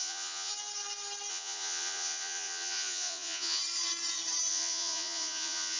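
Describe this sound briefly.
Small rotary multitool with a thin cut-off disc cutting through the thin metal wall of a 5-litre beer keg.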